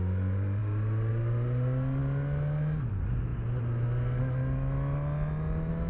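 Suzuki Katana 1000's inline-four engine accelerating hard, its pitch climbing steadily, dropping sharply as it shifts up about three seconds in, then climbing again to a second upshift near the end.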